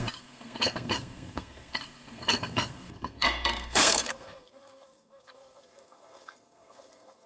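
A low mechanical rumble from a closing garage door stops after a moment. A run of clicks, knocks and clinks from kitchen machinery and dishes follows, peaking in a short, loud hiss about three and a half seconds in. After that only a faint buzz remains.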